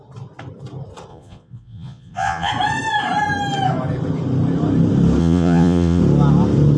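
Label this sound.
rooster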